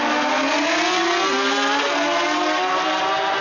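Pro Street drag-racing motorcycle accelerating hard down the strip at full throttle, its engine note climbing and then dropping several times as it shifts up through the gears.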